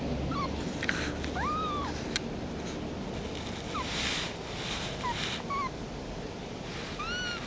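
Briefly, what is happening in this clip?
Very young Persian kittens mewing.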